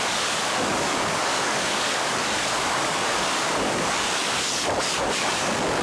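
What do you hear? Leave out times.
Loud, steady rush of freefall wind buffeting a helmet-mounted camera's microphone.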